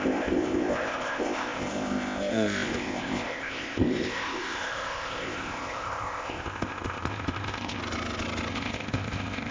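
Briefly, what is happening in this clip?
Enduro dirt bike engine running under load on a rocky trail climb, revved up and down repeatedly with rising and falling pitch.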